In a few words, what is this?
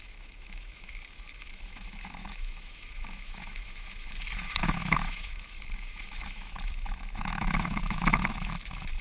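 bicycle tyres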